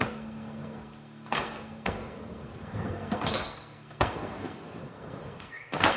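Skateboard riding a wooden mini ramp: wheels rolling on the plywood, broken by sharp clacks of the trucks and board hitting the coping and landing. There is a short scraping grind a little over two and a half seconds in, and the loudest cluster of hits comes about five and a half seconds in.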